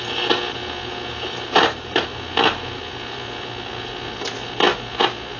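Vintage GE AM clock radio humming through its speaker, tuned off-station as the tuning knob is turned, with a string of short sharp crackles about half a second in and again around one and a half, two and a half and four and a half seconds in.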